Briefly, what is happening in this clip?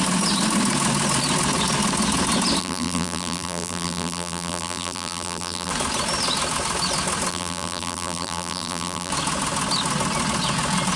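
The diesel engine of a 1930s steam-outline diesel-hydraulic narrow-gauge locomotive running as the locomotive moves away, steadily fading.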